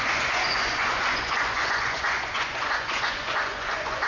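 Gymnasium crowd noise: many people clapping and cheering at a basketball game, a dense steady din.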